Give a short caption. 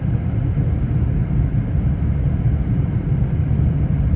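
Jet airliner cabin noise while taxiing: a steady low rumble of the engines at taxi power, heard from inside the passenger cabin.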